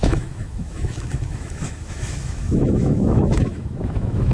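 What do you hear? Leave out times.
A metal spade being driven into hard, grassy ground to cut out a plug, giving a run of short crunches, scrapes and knocks, over the rumble of wind on the microphone.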